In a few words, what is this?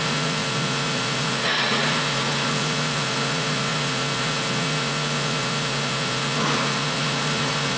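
hum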